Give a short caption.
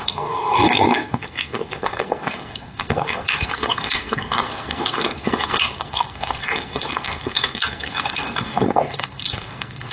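Close-miked chewing of a crusty ciabatta breakfast sandwich: soft crunching and wet mouth clicks, with a few louder mouth noises.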